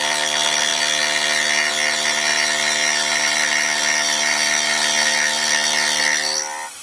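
12 mm single-insert indexable endmill rough-cutting St37 steel on a CNC mill spindling at 4600 rpm: a loud, steady, pitched cutting sound with a buzzy hum under it. Near the end it drops sharply to a much quieter running sound.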